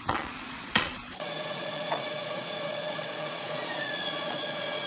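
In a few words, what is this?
wooden boards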